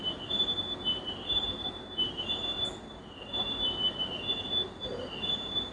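Haas CNC milling machine running: a high-pitched steady whine with a second, wavering tone just below it, over a broad machine noise.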